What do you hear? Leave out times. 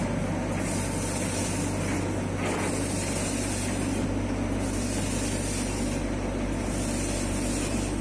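Hinnli HINN-101C two-line log saw machine running on a tissue production line.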